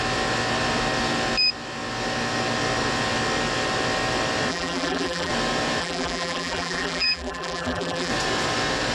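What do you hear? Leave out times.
Carrier Infinity Series outdoor condensing unit running steadily while R-410A refrigerant is charged into it: a constant whir of condenser fan and compressor with several steady hums.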